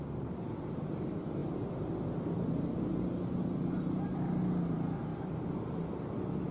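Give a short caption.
Steady engine rumble and road traffic noise.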